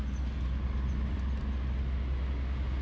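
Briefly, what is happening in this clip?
Steady running noise of a Mitsubishi Pajero Mini on the move, engine and road noise heard from inside the cabin, with a strong low rumble.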